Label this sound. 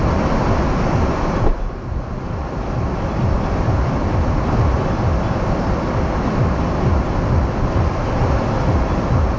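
traffic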